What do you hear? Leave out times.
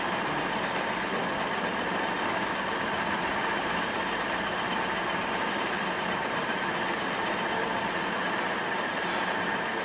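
TM807A cylinder boring machine running, its electric motor and spindle drive giving a steady mechanical whirr with a constant pitch.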